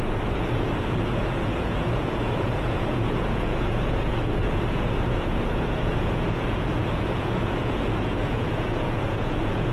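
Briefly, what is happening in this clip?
Steady hum and rush of a stationary CSR Zhuzhou 'AMY' light rail train's onboard equipment while it stands with its doors open. The low hum is strongest, and there are no clanks, door chimes or other events.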